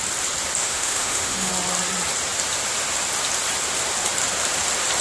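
Steady rain falling, an even hiss with a few faint drop ticks, over a thin steady high tone.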